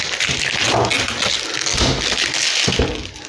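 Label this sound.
plastic film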